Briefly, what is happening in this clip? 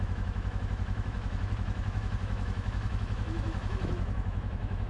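Motorcycle engine idling steadily at a stop, with an even, fast throb.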